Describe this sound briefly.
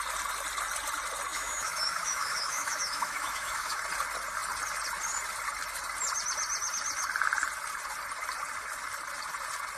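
Birdsong ambience of high chirps and short trills over a steady hiss.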